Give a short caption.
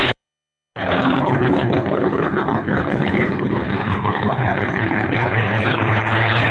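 Mazda3 race car with a 20B three-rotor rotary engine coming up at speed.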